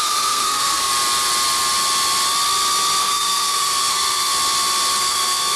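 3.5-inch FPV cinewhoop's brushless motors whining at a steady high pitch over a dense rush of propeller noise, the pitch sagging slightly at first and nudging up about two seconds in as the throttle shifts.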